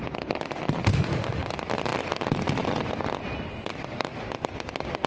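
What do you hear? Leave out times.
Aerial fireworks display: a dense, continuous crackle of many small bangs from bursting shells.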